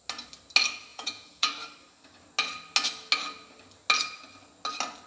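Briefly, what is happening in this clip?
Steel spoon clinking and scraping against the inside of an aluminium pan while stirring cashews and raisins in ghee.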